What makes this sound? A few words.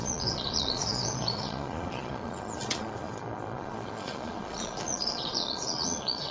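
songbird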